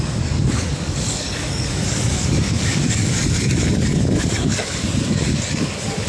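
RC drift cars running and sliding on asphalt, a steady high hiss of motors and tyres, under an irregular low rumble that is loudest about three to four seconds in.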